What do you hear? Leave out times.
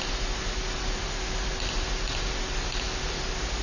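About ten short, sharp computer mouse and keyboard clicks, spread irregularly and some in quick pairs, over a steady hiss with a low hum and a faint steady tone from the recording setup.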